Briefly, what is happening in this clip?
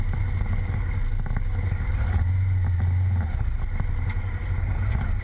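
Motorcycle engine running under way on a rough dirt track, its low note swelling and easing at times, with wind rushing over the microphone.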